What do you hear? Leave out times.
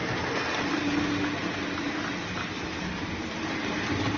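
HO-scale model trains running on a layout: a steady whir of the small electric locomotive motors mixed with the rolling rattle of wheels on the track.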